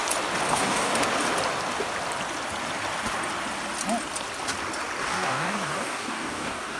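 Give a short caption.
Small waves washing against the shore rocks and trickling back off them: a steady watery rush that swells and eases slowly.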